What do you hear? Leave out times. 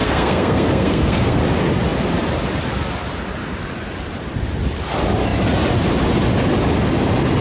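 Stormy sea surf breaking and washing up the beach.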